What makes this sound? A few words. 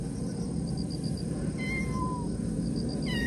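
cat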